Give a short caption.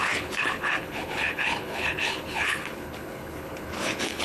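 A knife sawing back and forth through a firm-crusted loaf of low-carb bread on a wooden cutting board.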